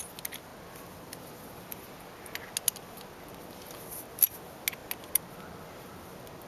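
Small metallic clicks and ticks of a small bolt and washer being screwed by hand through a bar-end throttle lock into a motorcycle handlebar's threaded end, coming at irregular intervals.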